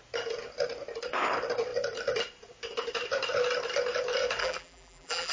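Wire whisk stirring milk and custard powder in a small glass bowl, the wires clicking and scraping quickly against the glass. A few sharp clinks come near the end.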